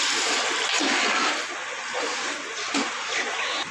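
Sugar, water and oil bubbling and hissing in a metal pot on a gas stove while a slotted metal spatula stirs them, at the start of cooking a sugar syrup. The spatula knocks against the pot about a second in and again about three seconds in.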